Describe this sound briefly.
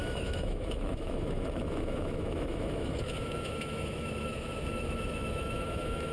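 EZGO RXV golf cart driving along a paved path, heard close from the cart's body: a steady rumble of tyre and wind noise with a thin whine that drifts up and down in pitch as the speed changes.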